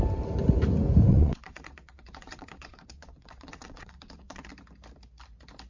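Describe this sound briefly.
Fingers typing quickly on a MacBook Pro laptop keyboard, a run of soft, rapid key clicks.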